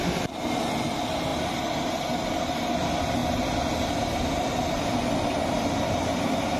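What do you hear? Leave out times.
Pressurised steam blasting out of the vent pipe of a velvet-fabric steaming drum: a loud, steady rushing hiss.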